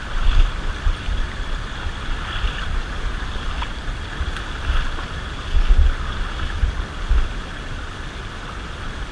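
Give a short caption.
Shallow river water running over a gravel bed in a steady rush, with wind buffeting the camera microphone in irregular low gusts.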